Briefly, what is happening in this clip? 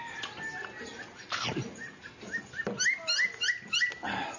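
A dog yapping in two quick runs of short, high, rising yelps, with a few sharp clicks or smacks in between.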